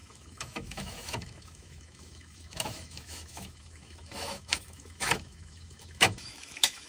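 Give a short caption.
Hammer knocking nails into split-bamboo slats and a bamboo frame.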